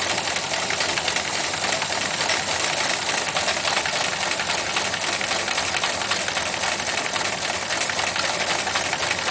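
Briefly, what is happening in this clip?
Gauge 1 live-steam LMS Duchess locomotive with twin cylinders running under steam, a rapid, even run of exhaust beats over a steady hiss.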